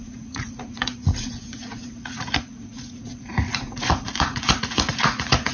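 A deck of tarot cards being shuffled by hand: a few scattered flicks at first, then a quick run of card clicks from about three and a half seconds in.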